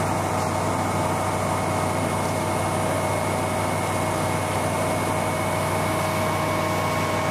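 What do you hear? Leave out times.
Heavy truck engines of a concrete pump truck and a ready-mix mixer truck running steadily while concrete is pumped, with a steady high whine over the engine noise.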